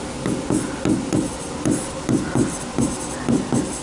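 Chalk writing on a chalkboard: a string of short taps and scratches, two or three strokes a second, as the words are written out.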